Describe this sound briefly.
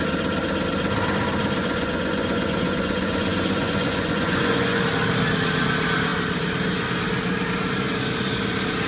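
CR708 common rail test bench running a Bosch common rail injector test: the motor-driven high-pressure pump runs steadily while the injector ticks rapidly as it is pulsed.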